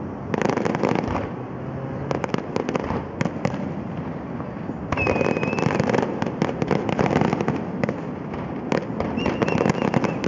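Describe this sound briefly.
Fireworks display: aerial shells bursting in a near-continuous string of bangs and crackles, with several denser volleys.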